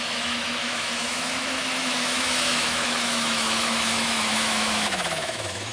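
Pulling tractor's diesel engine running flat out under load at a steady high pitch, then backing off about two thirds of the way through as the revs drop sharply at the end of the pull. A high turbo whistle slides down in pitch as the throttle comes off.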